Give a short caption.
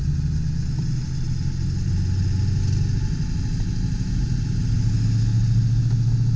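The 1999 Ford F-250 Super Duty's 7.3-litre turbo diesel V8 is running under way with low road rumble.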